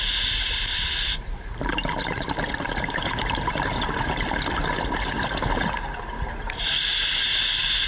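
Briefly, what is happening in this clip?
Scuba diver breathing through a regulator underwater.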